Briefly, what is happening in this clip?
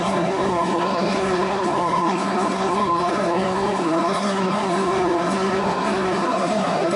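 YC1650-5C flexographic printing press for corrugated carton face paper running steadily: a constant machine hum with several steady tones over an even whirring noise.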